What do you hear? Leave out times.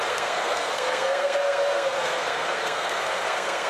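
O-scale model trains running steadily along the layout track over a background of people talking.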